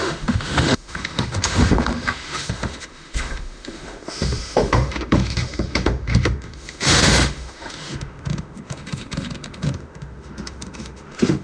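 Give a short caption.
Scattered handling noises, rustling, taps and small clicks, as a fitting is tried in a freshly cut hole in fiberglass.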